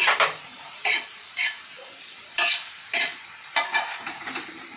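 A wooden-handled potato masher pounding boiled potatoes, peas and tomatoes for pav bhaji on a thick flat pan, in a series of irregular knocks about every half second to a second. There is faint sizzling between the knocks.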